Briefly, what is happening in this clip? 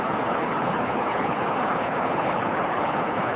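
Steady rush of river water flowing past an old breached stone weir.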